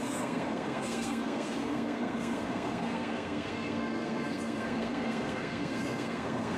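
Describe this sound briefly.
Union Pacific autorack freight cars rolling past: a loud, steady rumble of steel wheels on the rails, with scattered clicks and rattles as the wheels pass over the rail joints.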